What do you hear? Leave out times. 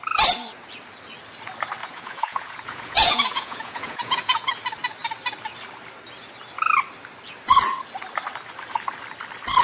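Recorded common moorhen calls played as a trapping lure.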